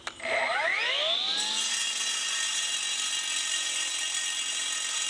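Cordless Milwaukee M18 Fuel 9-inch cutoff saw spinning up with a rising whine about half a second in, then running steadily at full speed as its water-fed diamond blade cuts into a concrete cinder block.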